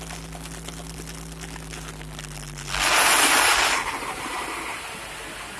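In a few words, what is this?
machine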